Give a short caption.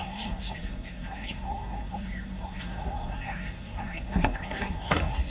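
Dawn chorus of several wild birds.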